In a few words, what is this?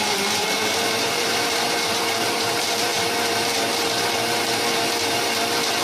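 blender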